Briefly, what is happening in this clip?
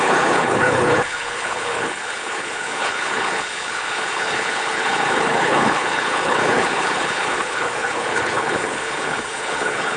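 Alfa moped's single-cylinder four-stroke engine running under way on a dirt track, its note rising and falling with the throttle.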